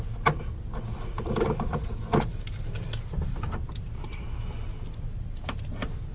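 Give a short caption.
Hands working wire into a metal breaker panel: scattered clicks, light rattles and rustling of wire against the sheet-metal box and breakers, with a few sharp knocks.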